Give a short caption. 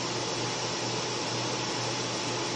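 Steady fan and air-pump noise of a 60 W CO2 laser engraving machine working as it engraves wood, with a faint steady whine over it.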